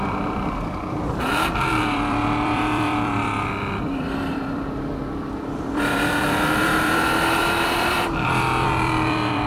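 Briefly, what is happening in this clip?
Rover SD1 Vitesse's 3.5-litre V8 pulling hard, its note climbing with the revs and dropping back at gear changes several times, over wind and tyre noise.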